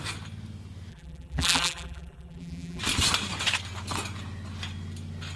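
Trampoline bouncing: a rattling, creaking burst from the mat and springs with each jump, four in all, the longest about three seconds in, over a steady low hum.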